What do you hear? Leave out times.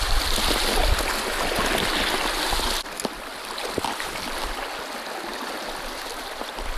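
Fast-flowing creek water rushing and babbling.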